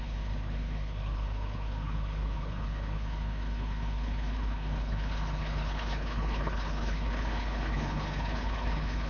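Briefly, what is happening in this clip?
Diesel engine of a Mahindra 1626 compact tractor running steadily while it powers the backhoe, with a few faint ticks and scrapes on top.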